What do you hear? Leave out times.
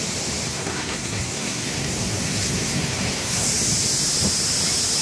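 Waterfall pouring over rock into a river: a loud, steady rush of falling water.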